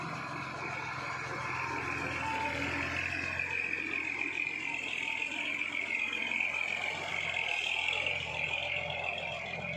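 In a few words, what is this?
truck engine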